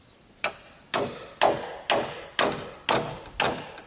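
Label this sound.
knocking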